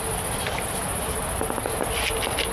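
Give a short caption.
Steady, high-pitched chirring of insects in summer grass.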